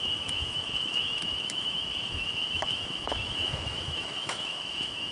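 A steady high-pitched trilling chorus of night insects, with a handful of sharp, scattered pops and snaps from a burning wood campfire.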